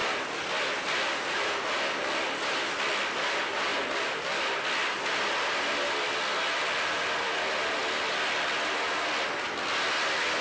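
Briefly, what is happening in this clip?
Motorcycle and kart engines running hard as they circle the vertical wooden wall of a Wall of Death drum, the engine note swelling and dipping continuously.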